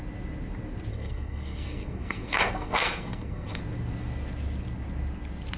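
Paper rustling as a written sheet is turned over on a ring-bound pad: two short swishes about half a second apart, a fainter one just after, over a steady low room hum.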